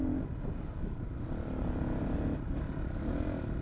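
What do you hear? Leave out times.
Dirt bike engine running under way on a muddy trail, its pitch holding, dropping and rising again as the throttle is worked, over a steady low rumble.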